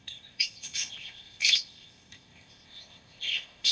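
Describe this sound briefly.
Rosy-faced lovebirds chirping: short, sharp, high chirps at an irregular pace, sometimes several in quick succession.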